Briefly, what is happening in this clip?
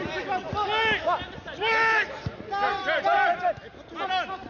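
Football players' voices calling and shouting to each other across the pitch, overlapping throughout, with a few sharp thuds of the ball being kicked.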